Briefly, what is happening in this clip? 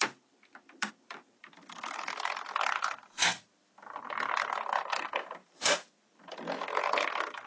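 Small neodymium magnetic balls clicking sharply as they snap together, with soft scraping between the clicks as strips of balls are pushed along the table.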